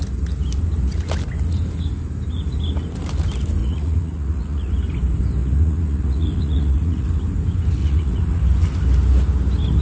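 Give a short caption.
Rural outdoor ambience: a steady high-pitched insect drone with short bird chirps now and then, over a low rumble.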